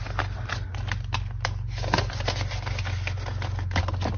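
Paper banknotes rustling and flicking as they are counted and slipped into a clear plastic binder envelope, with crinkles of the plastic sleeve as it is pressed shut. A low steady hum sits underneath.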